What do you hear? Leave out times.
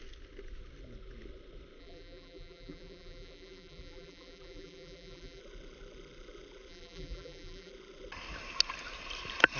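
A small stream running and burbling over rocks. After a cut the water is heard from underwater, muffled and dull.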